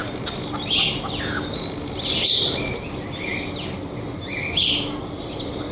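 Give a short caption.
Two male European starlings singing.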